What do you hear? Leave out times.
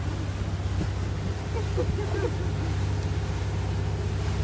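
Runabout motorboat's engine running with a steady low hum under way, with wind and water rushing past.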